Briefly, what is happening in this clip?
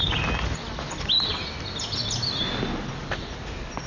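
Wild birds chirping and calling among trees: short whistled calls that slide in pitch.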